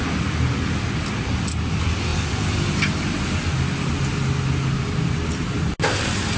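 Steady low rumble of running vehicle engines and road traffic. The sound drops out for an instant about five and a half seconds in.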